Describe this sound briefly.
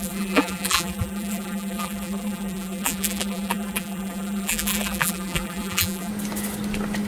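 A few sharp clicks of flush cutters snipping component leads on a perfboard, with lighter ticks of tools against the board. A steady low hum runs underneath.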